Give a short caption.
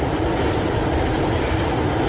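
Diesel locomotive's engine running with a steady low drone and hum as it moves slowly with a train of tank wagons.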